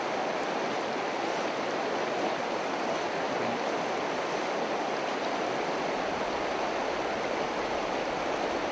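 Shallow river running over stones and a rocky riffle: a steady, even rush of flowing water.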